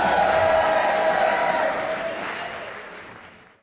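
Audience applauding at the end of a live band's set, fading steadily away to silence about three and a half seconds in.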